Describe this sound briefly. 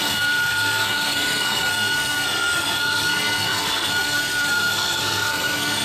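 Corded electric car polisher running with its foam pad on the paintwork, giving a steady high motor whine.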